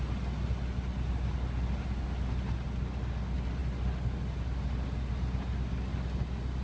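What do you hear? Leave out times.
1931 Ford truck's four-cylinder engine running steadily while driving down the road, a continuous low rumble mixed with road noise.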